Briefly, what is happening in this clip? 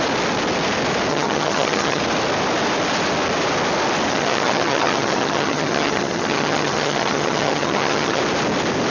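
Loud, steady rush of freefall wind over a skydiver's helmet-camera microphone.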